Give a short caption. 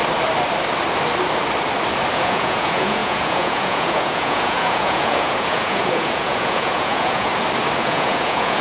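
Heavy monsoon rain pouring steadily onto a paved path and splashing off the wet surface.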